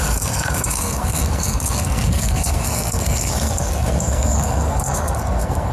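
Light rustling and small clicks of footsteps in dry leaves and grass, over a steady low rumble.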